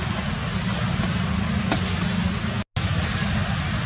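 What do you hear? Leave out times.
Steady outdoor background noise: a low rumble under a faint hiss.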